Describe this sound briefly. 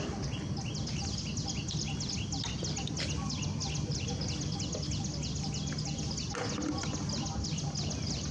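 Outdoor ambience.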